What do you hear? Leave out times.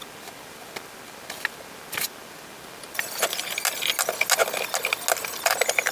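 Workshop handling sounds.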